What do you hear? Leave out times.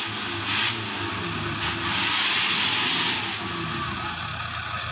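Off-road 4x4's engine revving up and down repeatedly under load as it claws up a steep, muddy trench.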